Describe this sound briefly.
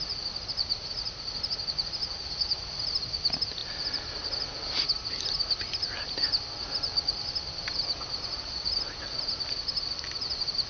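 A steady, high-pitched chorus of trilling insects, pulsing rapidly without a break.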